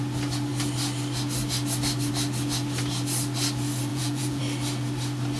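Wooden crib rubbing and clicking in quick, irregular strokes as a baby bounces against the rail, over a steady low electrical hum.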